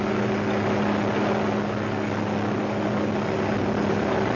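Helicopter engine and rotor running steadily, heard from inside the cabin: an even drone with two steady humming tones.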